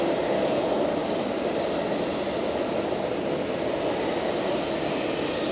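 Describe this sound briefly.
Jet airliner taxiing with its engines running at low thrust: a steady rushing hum.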